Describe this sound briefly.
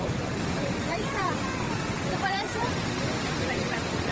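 Large waterfall plunging into a gorge: a loud, steady rush of falling water. Faint voices of people nearby come through now and then.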